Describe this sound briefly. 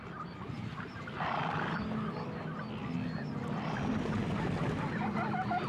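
Herd of wildebeest grunting.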